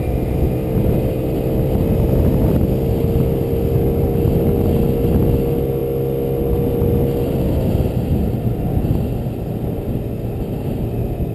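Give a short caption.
Motor scooter's engine droning as it rides along, over a rumble of wind on the microphone.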